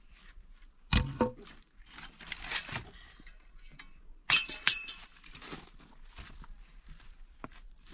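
Hard objects being handled, clinking and knocking, with sharp knocks about a second in and twice more a little past four seconds.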